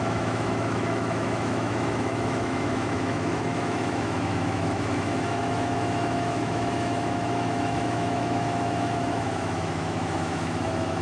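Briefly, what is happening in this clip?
Motorboat engine running steadily at speed while towing a tube, over the rush of water from the wake.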